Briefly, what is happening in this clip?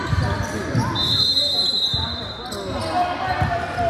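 Basketball being dribbled on a hardwood gym floor during play, with players' and spectators' voices calling out, echoing in a large gym.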